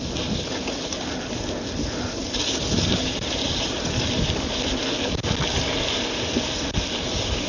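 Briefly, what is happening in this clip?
Mountain bike riding along a dirt track: a steady hiss of tyres rolling on dirt, with wind buffeting the handlebar camera's microphone as a gusty low rumble.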